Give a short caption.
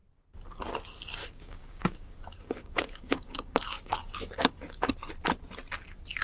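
Close-miked eating sounds: a glazed donut being bitten into and chewed, with many small wet mouth clicks and smacks.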